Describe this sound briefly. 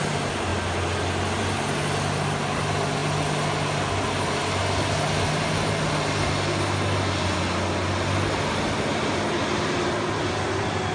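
Large articulated four-wheel-drive tractor's diesel engine working under load while towing tandem K-Tec pull-type scrapers that cut and load dirt: a steady low drone.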